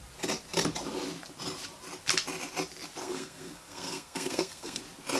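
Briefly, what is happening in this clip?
Fabric scissors cutting through layered African wax print cotton along a straight edge.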